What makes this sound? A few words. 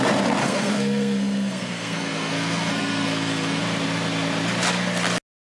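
car engine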